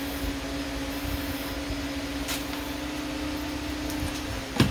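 Small 12 V submersible shower pump motor humming steadily, its pitch dropping slightly about four and a half seconds in. This is followed by two short knocks as the shower hose and plug are handled.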